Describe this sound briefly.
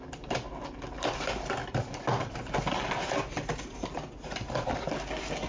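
2019-20 Panini Prizm retail box and its card packs being handled and opened: cardboard and pack wrappers rustling and crinkling in irregular bursts, with sharp clicks as the box and cards are handled.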